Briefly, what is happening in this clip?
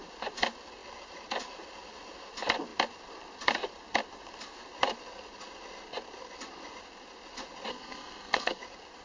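Handling noise: scattered light clicks and taps at irregular moments over a steady faint hiss.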